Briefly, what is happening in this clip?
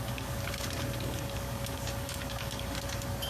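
Diced pork lung sizzling in a hot stainless steel pan, with scattered crackles and pops over a steady low hum.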